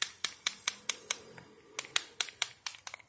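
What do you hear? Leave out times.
Banana-leaf-midrib clapper toy (tiktiki or thakthaki) shaken by its base.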